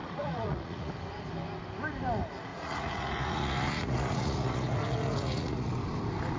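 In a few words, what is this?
race car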